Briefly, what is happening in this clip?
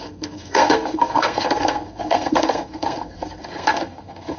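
Pokémon trading cards being handled and sorted.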